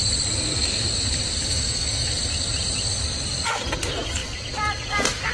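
An insect trills steadily at a high pitch and stops abruptly a little past halfway. A few faint short calls follow near the end.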